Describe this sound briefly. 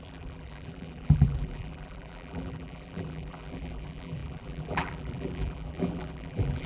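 Footsteps and shuffling of a group of people walking onto a stage and taking their places.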